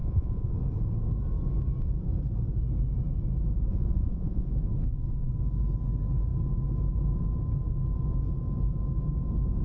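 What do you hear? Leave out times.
Interior driving noise of a Ford Focus 2.0 with a four-cylinder engine, heard from inside the cabin while it cruises along a road: engine and tyre noise as a loud, steady low rumble.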